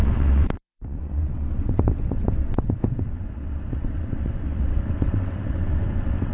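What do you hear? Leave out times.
Steady low rumble of a vehicle driving, engine and road noise heard from inside the cab.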